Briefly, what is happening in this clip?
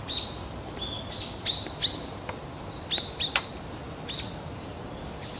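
Small birds chirping.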